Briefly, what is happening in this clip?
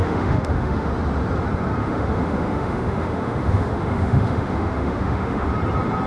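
Jet airliner engines at takeoff thrust, heard as a steady noise with a heavy low rumble.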